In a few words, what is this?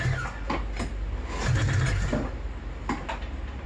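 snowmobile pull starter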